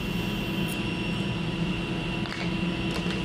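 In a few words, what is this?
bandsaw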